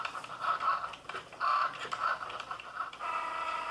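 Cricut Joy cutting machine cutting vinyl: its motors whir in short pitched bursts as the blade and mat shuttle back and forth, then run as a steadier tone near the end.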